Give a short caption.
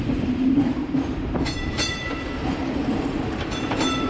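Hong Kong tram running along street track with a steady low rumble.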